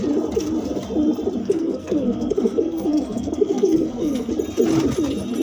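Several domestic pigeons cooing at once, their low coos overlapping without a break.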